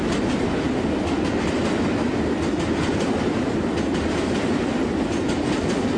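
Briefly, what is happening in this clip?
Train running along the rails at speed.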